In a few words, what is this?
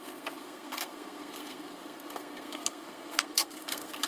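pliers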